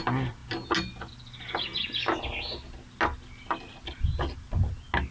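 A glass stirring rod clicks and scrapes against a small glass dish as it stirs a thick permanganate and sulfuric acid paste. The sharp clicks come at irregular intervals, the loudest about three seconds in. Birds chirp in the background.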